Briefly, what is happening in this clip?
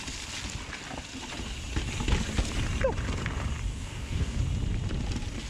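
Trek Remedy mountain bike riding down a wet trail, heard from the action camera: steady wind rumble on the microphone, with tyres clattering over wet rocks and roots and the bike rattling.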